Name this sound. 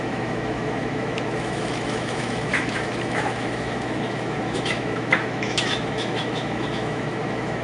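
ladle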